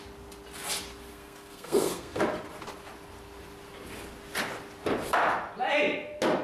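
A series of sharp knocks and thuds in indoor cricket nets: a ball thrown from a handheld ball thrower, struck by the bat and hitting the matting and netting. The loudest knocks come about one and a half to two seconds in, over a faint steady hum.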